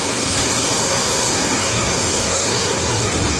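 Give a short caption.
Airbus A320-214's CFM56 turbofan engines spooling up for takeoff.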